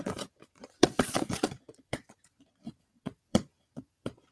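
Cardboard box of an Elmer's slime kit being handled and opened by hand. A short tearing scrape of the flaps about a second in, then a string of sharp clicks and taps as the box is worked open.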